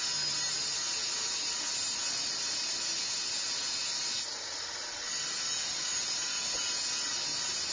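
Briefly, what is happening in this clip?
Electric angle grinder with an abrasive disc grinding down a weld on square steel tubing: a loud, steady, high-pitched grinding whine, broken by several short changes in the noise.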